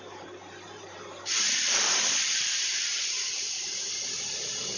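Compressed air from a borewell drilling rig's air compressor bursting out with a sudden loud hiss about one and a half seconds in, then slowly fading. Before it, the rig's engine hums steadily.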